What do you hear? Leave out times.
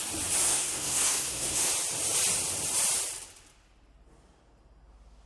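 Stainless steel Mueller paddle mixer with side scrapers churning its test product.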